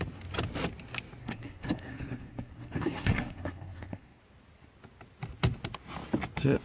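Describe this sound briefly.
Hands fumbling with the seat's airbag wiring plug and loom under a car seat: a run of small plastic clicks, taps and rustles.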